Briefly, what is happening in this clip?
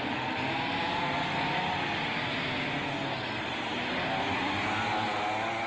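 Racing kart engines buzzing, their pitch rising and falling as the karts accelerate and ease off.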